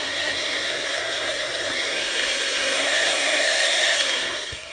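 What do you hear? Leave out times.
Electric drill running an 8 mm Bosch HSS PointTeQ bit into welded steel.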